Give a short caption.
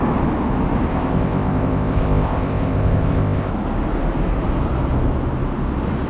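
Road traffic: cars passing one after another, the noise swelling and fading several times over a steady outdoor rumble.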